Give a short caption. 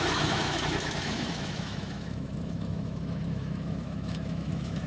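Small petrol engine of a walk-behind reaper running steadily as it cuts millet stalks.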